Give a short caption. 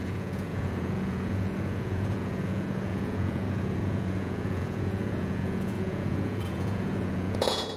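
Metal ladle knocking and clattering against a plastic takeaway container as noodles are packed into it.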